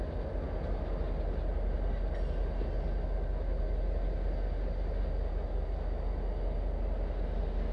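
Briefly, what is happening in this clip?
Diesel freight train rolling past at a distance: a steady low rumble from the locomotive and cars.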